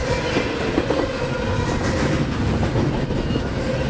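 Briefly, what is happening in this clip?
CN double-stack intermodal freight train rolling past close by, its well cars making a steady loud rolling noise on the rails.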